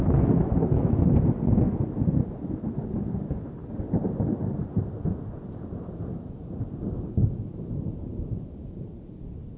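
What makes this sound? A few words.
thunder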